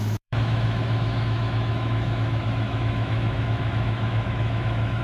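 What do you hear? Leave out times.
International Harvester 656 Hydro tractor running steadily under load, driving a New Holland 38 flail chopper through sorghum sudan grass, a continuous loud drone of engine, flail rotor and blower.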